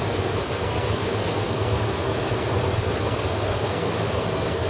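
Steady hum of an automatic khanom jeen (Thai fermented rice noodle) making machine's motor running, with an even hiss over it.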